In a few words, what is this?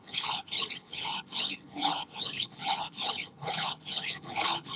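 whetstone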